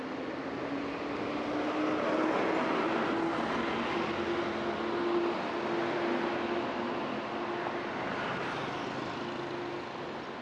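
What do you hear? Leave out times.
Street traffic with motor scooters passing and a steady engine hum.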